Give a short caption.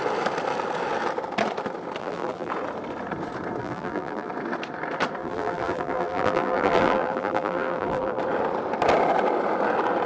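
Skateboard wheels rolling over concrete pavement in a loud, steady roar for most of the stretch, broken by sharp wooden clacks of pops and landings.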